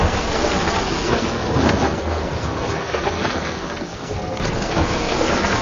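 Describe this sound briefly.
Wind buffeting the microphone: a steady rushing noise with a low rumble, swelling and easing.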